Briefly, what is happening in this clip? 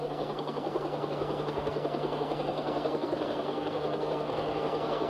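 Kaman HTK-1K radio-controlled drone helicopter running steadily close by, engine and rotors at flying power.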